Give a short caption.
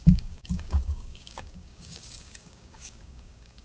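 Silicone spatula scooping and folding thick whipped ganache cream in a glass measuring jug: soft squishing and scraping, with a few dull knocks.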